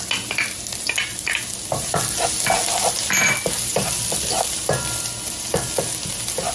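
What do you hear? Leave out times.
Minced garlic sizzling in hot vegetable oil in a nonstick pot, with a wooden spatula scraping and knocking against the pan as it stirs, in many short strokes over a steady hiss.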